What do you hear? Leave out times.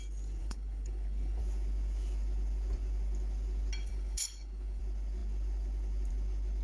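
A steady low hum.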